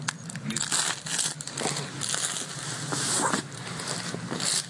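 Close handling noise on the camera's microphone: irregular rustling, scraping and small knocks as a baby's head brushes and bumps against the camera.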